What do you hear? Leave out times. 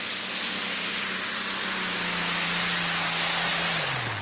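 Modified pulling tractor powered by three Allison V12 aircraft engines at full throttle, dragging the weight-transfer sled down the track.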